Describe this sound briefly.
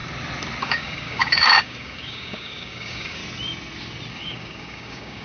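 Glass bowls clinking against each other while ingredients are tipped into a glass mixing bowl.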